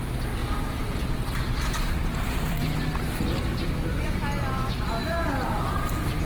Come out from the restaurant, Tourists, In the Square, Sightseeing area of agricultural products, The weather is very hot
Zoom H2n MS +XY
Taitung County, Chihshang Township